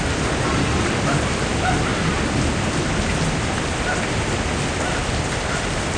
Bunyi no.9 petir hujan outdoor
field-recording, lightning, nature, rain, thunder, weather